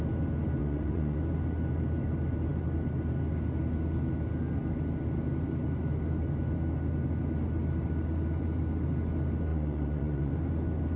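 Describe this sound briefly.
Cabin noise of a Boeing 737-8 MAX climbing after takeoff: its CFM LEAP-1B turbofan engines running steadily, a loud deep drone with rushing air noise and faint steady high tones above it.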